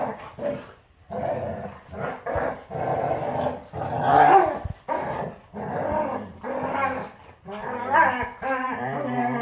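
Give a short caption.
Two dogs, a Vizsla and a black dog, play-fighting and growling in a run of short bursts.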